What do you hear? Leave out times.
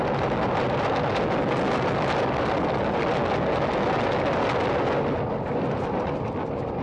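Wind rushing over an on-ride microphone and the rumble of a steel roller coaster train running along its track.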